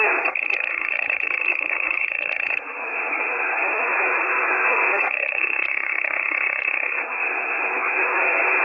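Shortwave radio receiver audio in upper sideband: band hiss alternates with stretches of about two seconds of a rapidly pulsing, buzzy data signal. The signal comes on about half a second in and again a little past halfway.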